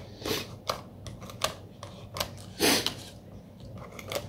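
Paper crafting handling sounds: a glue tape runner and card stock being worked by hand, giving a series of soft clicks and taps with one slightly longer stroke just under three seconds in.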